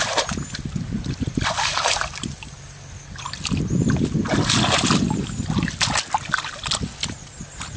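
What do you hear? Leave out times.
Hands splashing and sloshing through shallow muddy water while groping for fish, in irregular bursts of different lengths.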